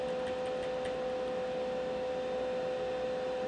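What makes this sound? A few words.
machine hum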